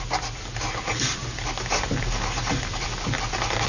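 Medium steel nib of a Schon DSGN Pocket Six fountain pen writing on lined paper: soft, irregular scratches of the pen strokes forming a word, over a faint low hum.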